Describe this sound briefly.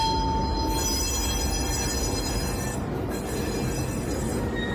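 EMD GP9 diesel switcher with its 16-cylinder 567 two-stroke engine rumbling past at slow speed, its wheels squealing against the rail.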